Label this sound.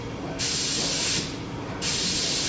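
compressed air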